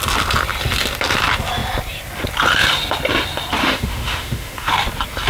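A person biting into and chewing a s'more made with an Oreo cookie and a Peeps marshmallow: irregular small crunches and clicks of chewing.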